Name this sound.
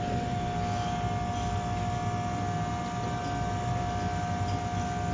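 aerosol spray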